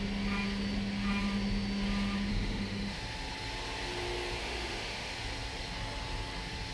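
DN Solutions DVF 5000 five-axis CNC mill cutting 1018 steel with a 3/4-inch end mill at 3565 rpm, taking light 0.005-inch passes on the part's holding tab. A steady cutting tone stops about three seconds in, leaving the machine's steady running hum.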